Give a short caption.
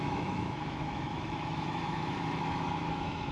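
Motorcycle engines idling.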